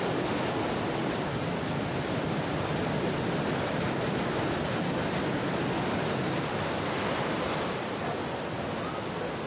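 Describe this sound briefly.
Very large ocean waves breaking: a continuous roar of surf and whitewater.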